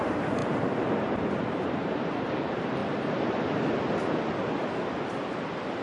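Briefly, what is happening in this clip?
Ocean surf breaking on a sandy beach.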